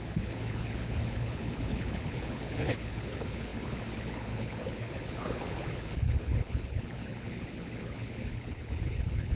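Steady rush of running water from the pond's stream. Low thuds come about six seconds in and again near the end as a person wades barefoot into the shallow pond.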